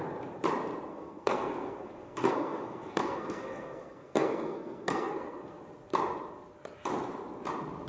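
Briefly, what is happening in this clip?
Tennis rally.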